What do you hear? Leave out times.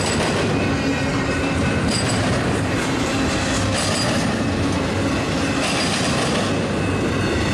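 Double-stack intermodal well cars rolling past at speed: a steady rumble of steel wheels on rail with a recurring clatter as the wheel trucks pass, and thin squealing from the wheels.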